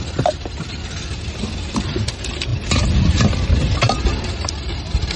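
Scattered clicks and knocks from a hand-lever cast-iron citrus press and a plastic cup being handled as sweet-lemon halves are squeezed, the loudest knock about three and a half seconds in, over a low rumble.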